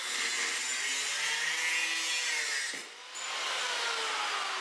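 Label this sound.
angle grinder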